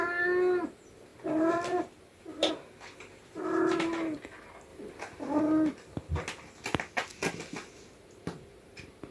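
Oriental kitten meowing four times in drawn-out cries, the first the longest, followed by a run of short clicks and scratches.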